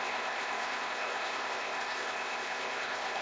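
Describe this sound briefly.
A few clicks and knocks as the brass rod is set in the chuck by hand.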